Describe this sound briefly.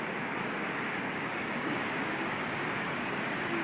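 Floodwater rushing in a steady, loud torrent.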